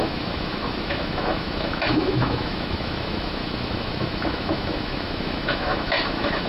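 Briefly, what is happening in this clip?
A few scattered small clicks and taps from hands handling and fitting parts on a 3D printer's frame and print bed, over a steady background hiss.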